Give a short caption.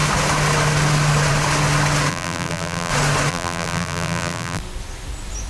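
Steady outdoor rushing noise.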